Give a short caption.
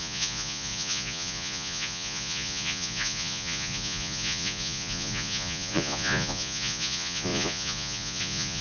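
Steady spring rain falling, a continuous hiss full of fine drop ticks.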